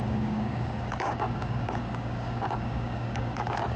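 Scattered raindrops tapping irregularly, about half a dozen sharp taps with the loudest about a second in, over a steady low hum.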